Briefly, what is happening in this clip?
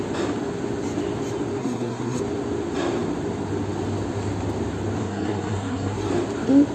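Pencil drawing tally strokes on notebook paper.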